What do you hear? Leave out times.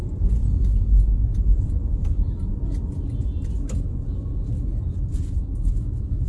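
Steady low rumble of road and engine noise inside a moving car's cabin, with faint scattered ticks and rattles.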